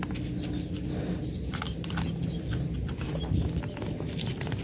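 Light clicks and taps of hands working meat into metal drink cans, with a firmer knock about three and a half seconds in.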